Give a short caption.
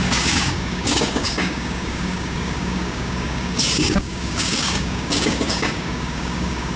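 Ultrasonic ear-loop welding machine for face masks running with a steady hum and a faint constant tone.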